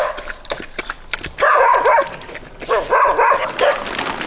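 Dogs barking in two bouts, about one and a half seconds in and again about three seconds in.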